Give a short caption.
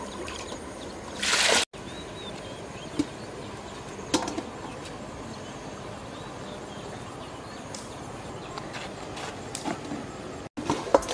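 Water splashing and trickling in a metal bowl as squid are rubbed and rinsed by hand, in short irregular bursts.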